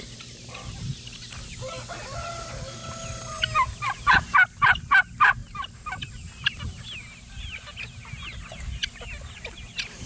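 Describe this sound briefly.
Free-ranging chickens clucking.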